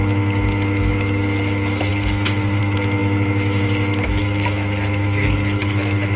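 Continuous band sealer running with a steady hum while it heat-seals plastic bags, with a few light clicks along the way.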